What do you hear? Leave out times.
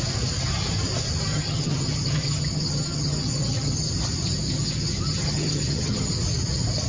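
Steady insect chorus, a continuous high-pitched buzz that holds the same pitch throughout, over a low steady rumble.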